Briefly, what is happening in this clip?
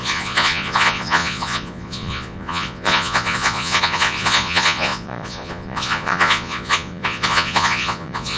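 Hand mashing and mixing hung curd with sugar in a stainless steel bowl: irregular squishing, scraping and light clicks of fingers against the steel.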